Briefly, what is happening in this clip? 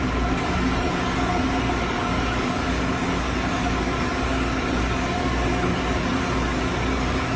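Steady running noise of a powered emery-belt tool polishing a marine diesel's crosshead pin with 120-grit emery paper, carrying several steady hum tones, over engine-room machinery.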